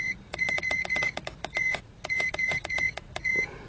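Handheld iCarSoft i980 scan tool giving a short, high key-press beep each time its down-arrow button is pressed. About a dozen beeps come in quick, uneven succession as it steps through its system list.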